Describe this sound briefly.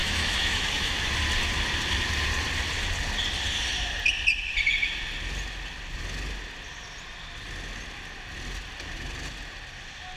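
Rental go-kart engines running, heard from onboard a kart; its engine rises in pitch in repeated sweeps as it accelerates.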